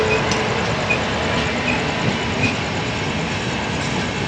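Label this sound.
train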